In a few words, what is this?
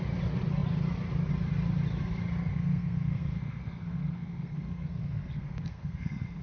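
engine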